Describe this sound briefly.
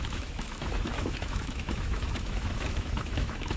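Mountain bike riding down a rough trail: a steady rumble of tyres and wind on a helmet-mounted action camera's microphone, with many small rattles and clicks from the bike over the ground.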